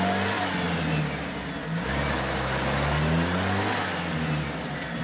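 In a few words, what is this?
SUV engine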